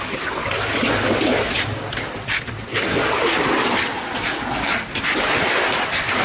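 Small waves lapping on a sandy shore, an even wash of water noise broken by many short, irregular splashes or knocks.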